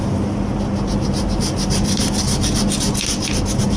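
Pencil writing on paper: quick scratchy strokes that grow busier after about a second and a half.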